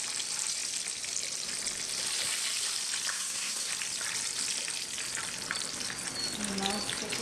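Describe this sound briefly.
Breaded steaks frying in a pan of hot oil: a steady sizzle, with a few sharp clicks.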